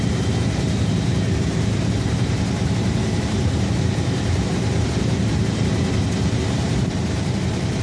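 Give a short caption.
Helicopter engines and rotor heard from inside the cabin in flight: a loud, steady drone with several constant whining tones over it.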